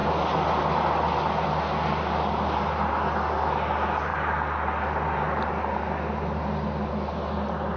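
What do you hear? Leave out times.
Steady traffic noise from a nearby highway.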